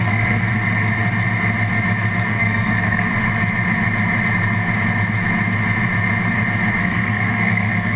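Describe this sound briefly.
Case IH 8120 combine running at working speed while unloading wheat through its auger.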